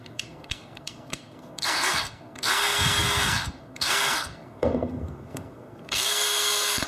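Cordless drill/drivers run free with no load, in short trigger bursts. Each burst is a steady motor whine that spins up and winds down. First come a few light clicks from the drill's controls. Then the DeWalt DCD708 compact brushless drill runs three times, and near the end a larger DeWalt 20V XR drill runs once, for comparison.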